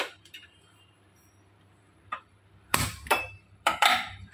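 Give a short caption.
Steel kitchenware knocking and clinking: a pot and the pressure cooker handled as soaked dal is put into the cooker. Scattered separate knocks.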